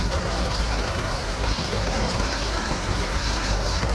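Chop suey vegetables sizzling steadily in a pan of thickened sauce on the stove.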